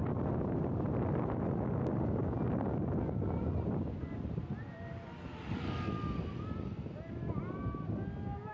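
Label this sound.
wind noise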